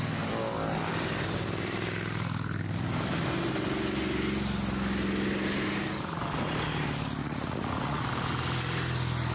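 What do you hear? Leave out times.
Motorcycle engines passing one after another on a road.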